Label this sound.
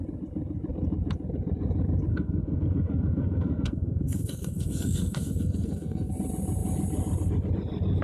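A/C switch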